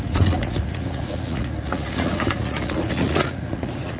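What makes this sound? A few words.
socket wrench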